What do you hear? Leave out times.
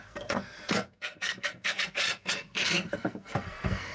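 Cordless impact driver driving screws into timber.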